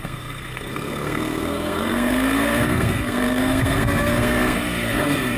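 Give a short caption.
KTM 690 SMC supermoto's single-cylinder four-stroke engine heard from on board, its pitch rising under acceleration and falling off on the closed throttle into corners, again and again.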